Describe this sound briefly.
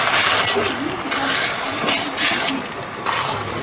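Silicone spatula stirring thick blended-cassava broth in a stainless steel pot, with about five separate scraping and sloshing strokes against the pot.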